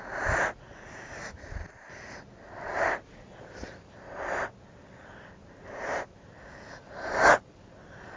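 A woman's sharp, audible breaths: six short gasping inhales or exhales, roughly one every second and a half, with near silence between them.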